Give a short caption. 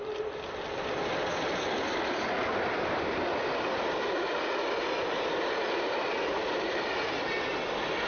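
Steam-hauled passenger train passing close by.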